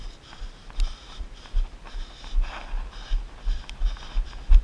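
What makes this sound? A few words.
footsteps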